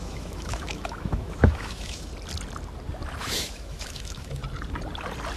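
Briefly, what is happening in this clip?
Knocks, clicks and rustles of someone moving about in a small inflatable boat on the water.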